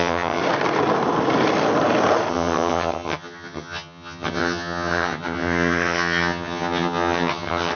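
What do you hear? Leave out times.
Skateboard wheels rolling on concrete, broken by repeated sharp clacks as boards are popped and land and grind or slide on curb edges.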